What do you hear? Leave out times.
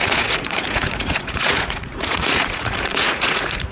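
Plastic mailing bag being handled and torn open, the film crinkling and rustling.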